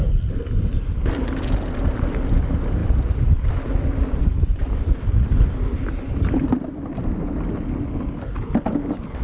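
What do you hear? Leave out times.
Mountain bike riding fast down a dirt bike-park trail: knobby tyres rolling over the dirt with a steady hum, frequent rattles and clunks over bumps, and wind buffeting the microphone.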